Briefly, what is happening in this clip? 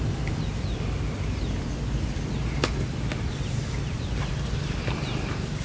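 Outdoor ambience: small birds chirping in short falling notes, scattered throughout, over a steady low rumble.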